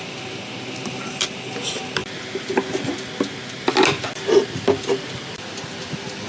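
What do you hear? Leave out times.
Pine frame pieces being handled and set down on a wooden workbench, giving scattered light wooden knocks and clicks.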